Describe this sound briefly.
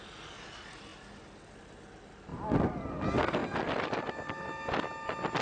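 Wind and road noise from aboard a moving military vehicle.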